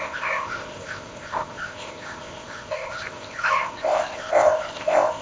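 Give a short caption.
A pack of beagles barking and bawling in short bursts while running a rabbit.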